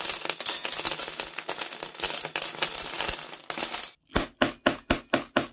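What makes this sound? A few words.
nails and hammer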